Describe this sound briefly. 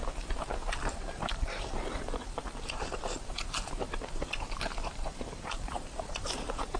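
A person chewing and smacking their lips over mouthfuls of rice, curry and raw leafy greens, with frequent sharp wet mouth clicks.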